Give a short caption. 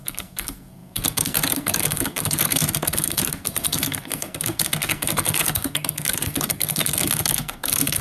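Keys pressed on a Razer Mecha-Membrane keyboard, a clicky hybrid membrane switch.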